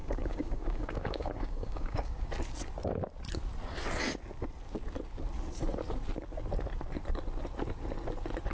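Close-miked chewing of a soft cream-filled bread roll: many wet mouth clicks and smacks, with a louder rush of noise about three and a half seconds in.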